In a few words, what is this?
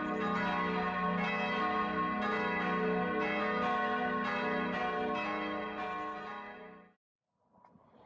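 church bell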